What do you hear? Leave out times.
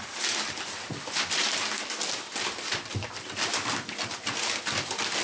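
A litter of 3½-week-old Dalmatian puppies playing: newspaper rustles and crinkles under their scrabbling paws, with small puppy grunts and squeaks.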